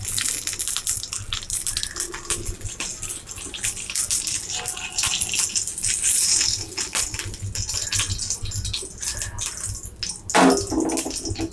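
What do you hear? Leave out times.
Oil sizzling and crackling faintly around fish slices shallow-frying on a tawa.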